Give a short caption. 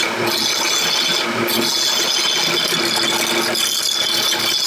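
Wood lathe running steadily, spinning a square 4-by-4-inch gamari wood blank.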